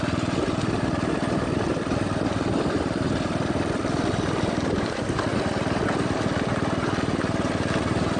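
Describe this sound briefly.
Motorcycle engine running steadily while riding along at an even pace, its drone mixed with wind noise from travelling.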